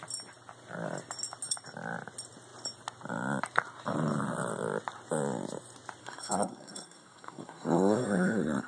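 Two small dogs growling at each other as they play-fight over a toy. A string of short, wavering growls comes with a few clicks, and the growls get longer and louder near the end.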